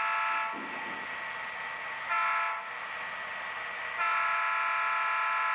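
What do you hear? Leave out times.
Model diesel locomotive's sound system blowing a multi-chime air horn in the grade-crossing pattern: long, long, short, long. A steady diesel engine hum continues underneath and between the blasts.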